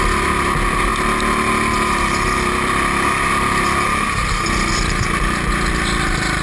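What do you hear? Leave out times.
Go-kart engine heard from on board, running continuously, its pitch rising and falling over and over as the kart speeds up and slows through the turns.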